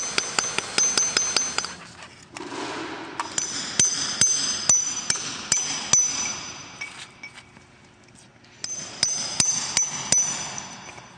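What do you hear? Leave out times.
Hammer driving a masonry chisel into concrete to chip out a spalled joint edge: rapid strikes that ring.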